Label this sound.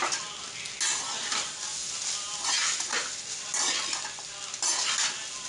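stirring pan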